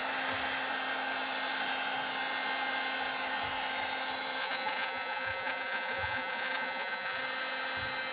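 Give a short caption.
Milwaukee M18 cordless heat gun running: a steady fan whir and rush of air with a constant hum, blowing hot air on a decal to soften its adhesive.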